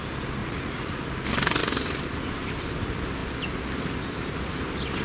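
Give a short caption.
Small woodland songbirds calling faintly in short, high chirps over a low hiss.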